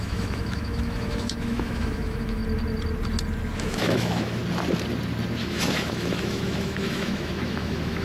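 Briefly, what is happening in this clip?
Handling a backpack on the ground in dry grass and brush: rustling and rummaging noises.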